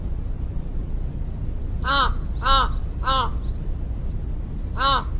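A large black corvid cawing: three caws about half a second apart, a pause, then two more, each call rising and falling in pitch. A low steady rumble runs underneath.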